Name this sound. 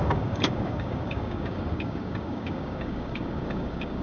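engine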